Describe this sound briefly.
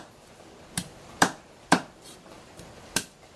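Meat cleaver chopping a bone-in field rat carcass on a thick round wooden chopping block.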